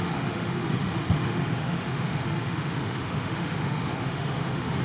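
Steady low rumbling noise under a constant high-pitched insect drone, with one soft thump about one and a half seconds in.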